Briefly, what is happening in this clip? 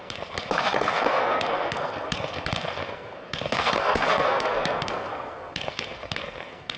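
Weco Power Tec PRO 300.1 automatic compound firework firing its cakes in a continuous run: rapid launch thumps and dense crackling pops throughout.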